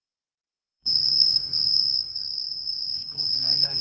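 After a second of silence, crickets trill steadily at a high pitch with short breaks, as night ambience in a track's intro. A man's voice starts speaking near the end.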